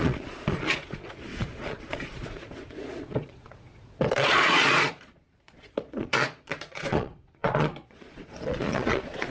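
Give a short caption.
Plastic bubble wrap and cardboard boxes handled during packing.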